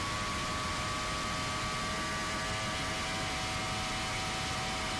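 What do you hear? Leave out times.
High-performance catamaran powerboat's engines running flat out: a loud, steady drone with whining tones that climb slowly as the boat accelerates from about 88 to 110 mph, over a constant rush of wind and water.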